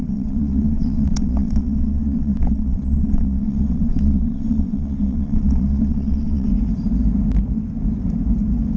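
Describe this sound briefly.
Steady low rumble of a moving road vehicle, with road and wind noise, and scattered sharp clicks and knocks.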